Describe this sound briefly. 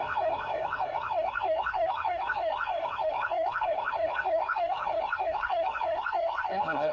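Emergency vehicle siren sounding without a break.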